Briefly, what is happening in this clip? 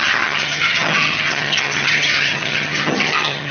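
Kitchen tap running steadily into a stainless steel sink, the water splashing as cinnamon leaves are rinsed under it by hand.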